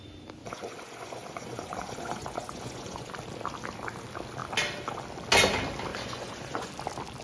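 Chicken curry (rassa) bubbling in an open brass pot, a steady patter of small pops. The chicken is cooked through and the oil has risen to the top. A louder knock comes about five and a half seconds in.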